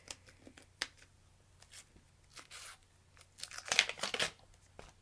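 A metal tin can being worked at by hand, with scattered clicks and a louder burst of tearing and scraping about four seconds in.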